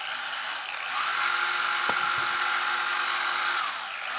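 Electric motor and four-wheel-drive drivetrain of an SG216 Pro 1/16 RC drift car whining as the wheels spin free off the ground. The pitch steps up about a second in, drops away briefly near the end, then picks up again, with a single small click in the middle.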